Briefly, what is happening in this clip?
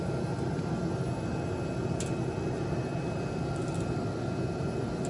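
Automatic V-fold facial tissue folding machine running steadily, a dense even mechanical noise with a faint constant whine above it. A few sharp clicks stand out.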